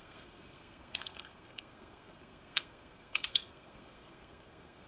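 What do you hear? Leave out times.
Ratchet head of a click-type torque wrench clicking in short quick bursts as an LS7 lifter-tray bolt is run down.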